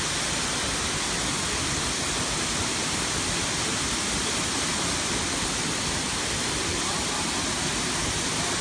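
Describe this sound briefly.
Man-made waterfall pouring over stone walls into a pool: a steady rush of falling water.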